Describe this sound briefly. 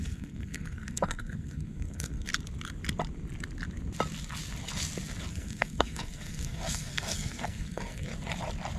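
Bacon and eggs frying in a steel pan over a campfire: a steady sizzling hiss with frequent sharp pops.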